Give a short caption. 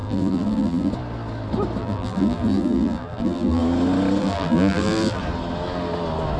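Off-road enduro motorcycle engine running on a trail, with repeated short bursts of throttle whose pitch rises and falls between steadier running.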